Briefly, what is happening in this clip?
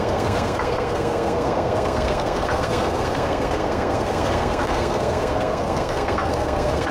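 Rail-replacement route bus driving, heard from inside the cabin: a steady drone of engine and road noise.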